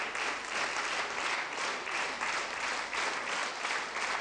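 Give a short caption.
Audience applauding, steady and dense, for the performers' bows.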